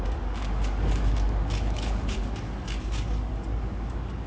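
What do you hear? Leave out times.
A lemon being grated on a flat metal hand grater: quick scraping strokes in runs, with short pauses between them.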